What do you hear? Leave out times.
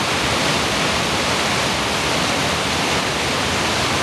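Creek waterfall pouring over rocks and logs: a steady, loud rush of falling water.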